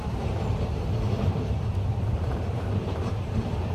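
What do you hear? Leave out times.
Enshu Railway 2000 series electric train heard from inside the car, running along the line: a steady low rumble of wheels on rail.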